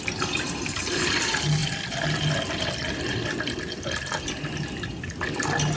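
Brown liquid pouring in a thin stream from a steel pot through a steel mesh strainer into a steel vessel: a faint steady trickle, with a few light clicks near the end.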